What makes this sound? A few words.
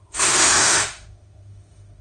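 aerosol spray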